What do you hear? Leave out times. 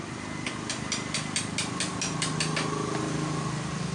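Background workshop noise.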